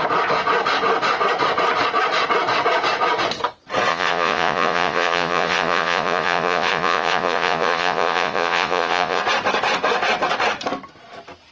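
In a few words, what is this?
hammer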